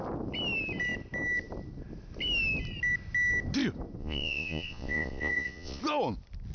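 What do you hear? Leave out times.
A hunting dog's beeper collar sounding its repeating point signal.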